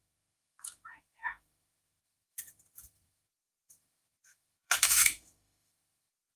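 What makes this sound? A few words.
knife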